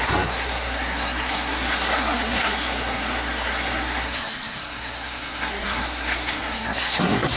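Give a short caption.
Crane truck's engine running steadily to drive its hydraulic loader crane, as the grapple lifts a stripped 1994 Lincoln Town Car body shell.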